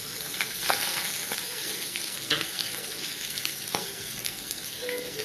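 Curry leaves, green chillies and grated ginger sizzling steadily in hot oil in a metal kadai as a tempering is sautéed, with a few sharp clicks.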